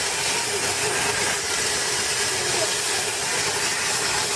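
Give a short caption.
CNC gantry plasma cutter's torch arc cutting through metal plate: a loud, steady hiss with a constant mid-pitched tone running under it.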